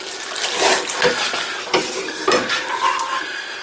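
Wet stirring of cooked spaghetti and tomato sauce in a stainless-steel pot, with several knocks of utensils against the pot, the loudest about two and a half seconds in.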